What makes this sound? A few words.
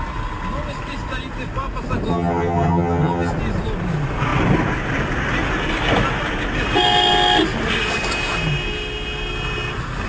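car horn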